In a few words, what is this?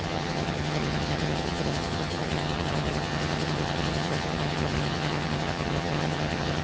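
aircraft engine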